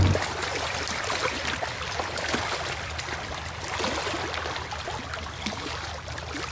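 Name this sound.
water waves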